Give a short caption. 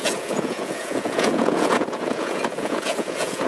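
Gusty wind buffeting the microphone, with a few sharp clicks and scrapes from a two-handled tool being pushed down a raw deer hide over a wooden beam.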